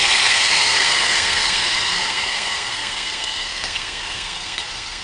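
Wet, freshly washed rice sizzling loudly in hot ghee in a pressure cooker as its water hits the fat and boils off. The sizzle fades steadily, with a couple of faint clicks near the end.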